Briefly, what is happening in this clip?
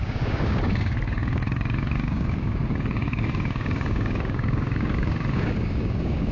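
Motorcycle being ridden at road speed: a steady engine drone mixed with rushing wind.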